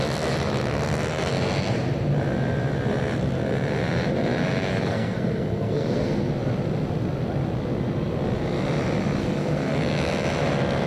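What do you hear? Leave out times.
Race-tuned 131cc automatic scooter engines buzzing at high revs as racing scooters pass through the circuit. The sound swells and fades several times, with the pitch rising and falling as riders go by.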